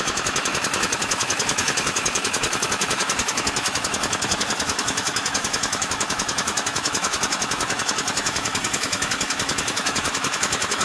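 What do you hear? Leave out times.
Boat engine running steadily, a fast, even beat of strokes.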